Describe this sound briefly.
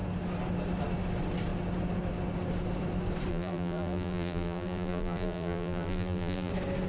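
Inside a single-deck bus while it drives: a steady low engine and drivetrain hum over a continuous rumble.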